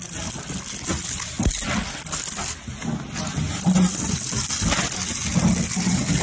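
Plastic housing of a Mercedes-Benz centre-console touchpad being pried apart with a flathead screwdriver, its heated glue letting go: sharp plastic clicks, the loudest about a second in, then a stretch of scraping and creaking in the second half.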